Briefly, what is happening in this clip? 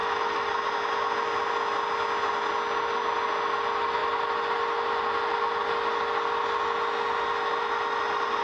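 Trim router on an MPCNC Primo CNC machine running steadily, its 1/8-inch single-flute end mill cutting plywood at a slow feed of 4 mm depth per pass. The motor gives a steady whine that does not change.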